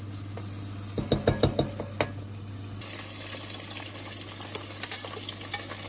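Spring rolls sizzling in hot oil in a steel pot over a steady hum, with a wooden spatula knocking against the pot about six times in quick succession. A few seconds in the sound changes to a metal spoon clinking against a steel bowl as chicken is turned in breadcrumbs.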